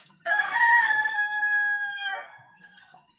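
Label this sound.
airbrush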